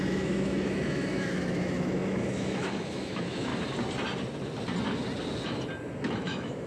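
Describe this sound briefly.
Kobelco SK200-8 hydraulic excavator's diesel engine running steadily, with its steel tracks clanking and squealing as the machine moves.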